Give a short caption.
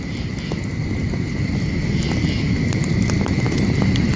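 Wood campfire burning.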